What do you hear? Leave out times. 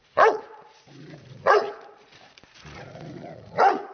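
Rottweiler barking.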